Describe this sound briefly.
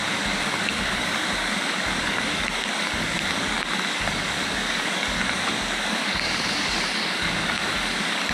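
Heavy rain falling on a lake's surface: a steady hiss with scattered sharp drop ticks.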